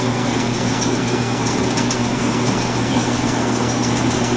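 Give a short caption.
Steady low mechanical hum, even throughout, with a few faint light clicks from a magnetic-tipped screwdriver and small screws being worked into a small-engine carburetor's throttle plate.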